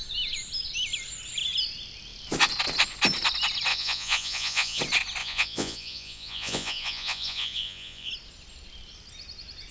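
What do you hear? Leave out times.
Soft outdoor birdsong ambience: birds chirping and trilling, with a few sharp clicks scattered through.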